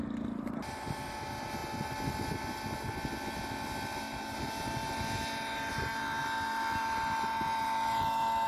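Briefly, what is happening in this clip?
Radio-controlled model helicopter flying, its engine and rotor a steady whine that drifts slightly up and down in pitch.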